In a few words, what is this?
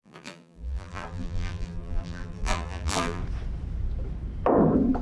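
door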